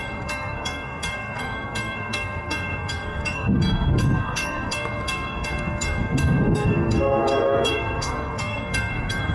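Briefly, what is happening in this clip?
A grade-crossing warning bell rings steadily with a fast, even beat as an Amtrak diesel locomotive approaches.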